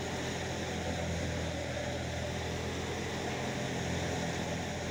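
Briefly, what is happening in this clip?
Tractor-driven wheat thresher running steadily under load. The tractor's diesel engine holds an even hum while the thresher drum and blower churn through the fed straw.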